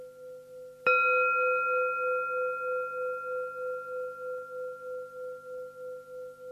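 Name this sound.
bowl bell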